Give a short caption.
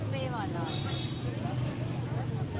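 Busy street crowd: many voices chattering over a steady low hum of traffic, with vehicle horns honking several times.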